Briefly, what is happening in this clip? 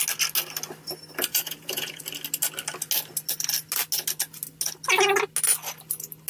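Irregular small metal clicks and clinks of lug nuts and washers being handled and threaded onto a car wheel's studs by hand, over a faint steady hum.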